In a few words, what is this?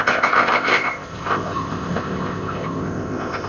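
hydraulic breaker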